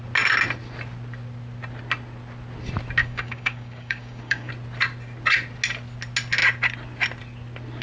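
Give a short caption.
Small metal parts clinking and tapping against each other and the bench as an aluminium adapter, rotary encoder and hand tools are handled and fitted together: scattered light clicks.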